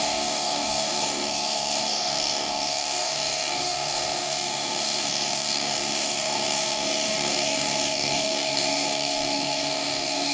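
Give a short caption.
Small battery-powered DC motor whirring steadily on top of a plastic-bottle scribble robot, shaking it so its marker-pen legs skitter over a whiteboard.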